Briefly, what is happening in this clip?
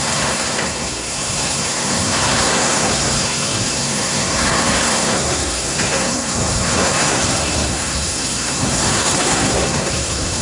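1965 Bobst 1260E automatic flatbed die cutter running and cutting printed sheets.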